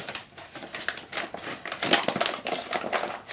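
Plastic food bag crinkling and crackling as it is squeezed and handled, in irregular bursts that are loudest a little past halfway.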